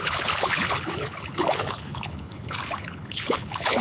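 Water splashing and sloshing as a hooked sheepshead thrashes at the surface while it is reeled in close, in short irregular splashes.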